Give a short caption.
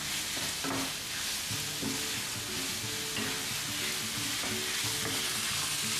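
Diced chicken sizzling in hot oil in a wok while a wooden spatula stirs it, scraping across the pan with a few sharp knocks against it.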